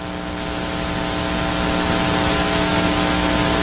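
Steady electrical mains hum with hiss, growing gradually louder over the first couple of seconds and then holding level.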